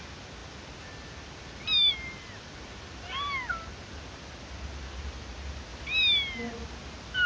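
A cat meowing four times: short, high-pitched meows that each fall in pitch, spaced a second or two apart.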